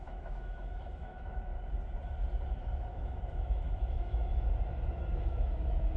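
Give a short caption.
NYC subway R143 train approaching.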